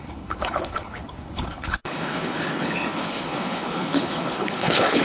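Short splashes in the water as a hooked tench is played on a pole, over a steady outdoor hiss that jumps louder about one and a half seconds in.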